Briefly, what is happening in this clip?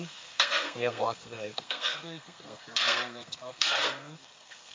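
Metal spatula scraping across a hot flat-top griddle while food sizzles.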